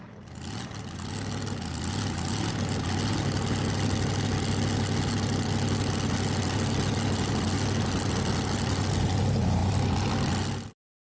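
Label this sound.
truck engine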